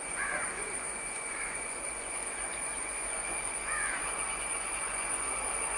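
A crow cawing three times, over the faint, steady sound of a WDP4D diesel-hauled express approaching, which grows slightly louder near the end.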